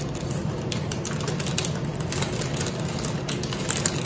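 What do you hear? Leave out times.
Plastic delivery bag and paper fries bag crinkling and rustling as they are handled and opened, with scattered short crackles.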